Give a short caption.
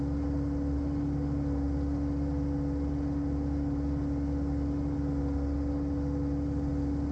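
Case 450 skid steer's four-cylinder diesel engine running loudly under the operator as the machine drives.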